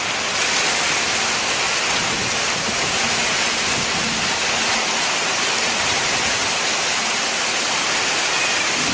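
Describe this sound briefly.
Heavy rain pouring steadily onto flooded ground, a dense even hiss.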